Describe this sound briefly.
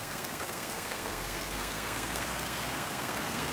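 Heavy rain pouring onto a street and pavement: a steady, dense hiss of drops splashing on wet tarmac and stone.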